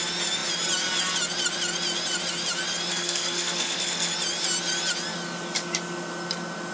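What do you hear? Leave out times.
Electric hand planer running and shaving the edge of a thick solid-wood round table top, its high cutting whine wavering in pitch as it moves.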